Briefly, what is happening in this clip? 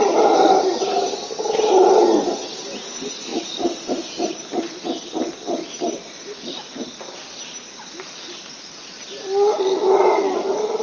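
Nature soundscape of chirping insects and bird calls.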